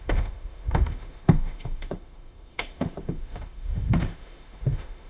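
Footsteps walking down the last carpeted stairs and across a carpeted floor: a string of soft, irregular thumps.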